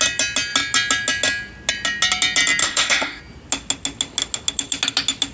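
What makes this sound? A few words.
aluminium extrusion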